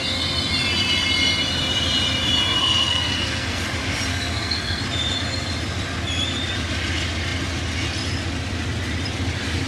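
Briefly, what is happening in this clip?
Amtrak Superliner passenger cars rolling past with a steady rumble of steel wheels on the rails.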